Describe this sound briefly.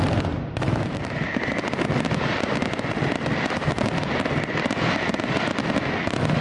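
Aerial fireworks display: a dense, continuous barrage of shell bursts and crackling.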